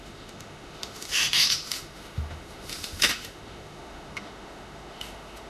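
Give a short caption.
Handheld garlic press crushing garlic cloves over a stainless steel saucepan: scratchy clicks and crunches of the press working, with two sharp clacks.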